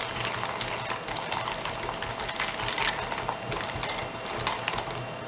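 Metal wire whisk clicking and scraping quickly against a glass bowl as it beats sugar into a thick paste of melted white chocolate and butter: a faint, fast, irregular clatter that stops near the end.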